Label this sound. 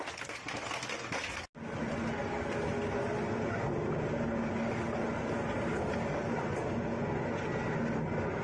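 shredder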